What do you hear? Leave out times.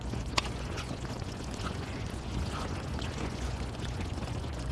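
Spicy chicken stir-fry (dakgalbi) sauce sizzling and bubbling steadily on a cast-iron cauldron-lid griddle, with a few sharper clicks and scrapes from a wooden spatula stirring the udon noodles.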